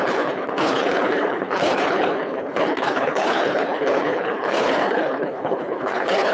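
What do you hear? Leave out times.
Aerial fireworks bursting in a dense, continuous barrage.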